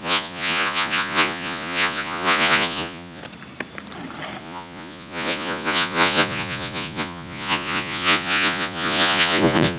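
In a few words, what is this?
snack wrapper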